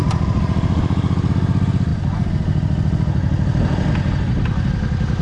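Suzuki Intruder Classic 400's V-twin engine running steadily at low revs while the bike is ridden slowly, with an even, pulsing throb.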